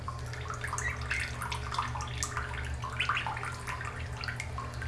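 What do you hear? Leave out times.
Two ducklings splashing and paddling in water in a bathroom sink, a stream of small irregular splashes and drips.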